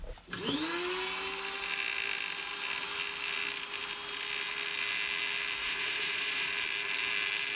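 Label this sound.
flex shaft tool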